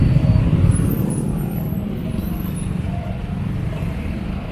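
Street traffic passing close by: car and truck engines with tyre noise, a low rumble that is heaviest in the first second or two and then eases to a steadier level.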